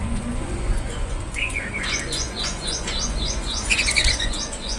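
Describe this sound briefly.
Caged budgerigars at a seed dish: light clicks of pecking and husking seed.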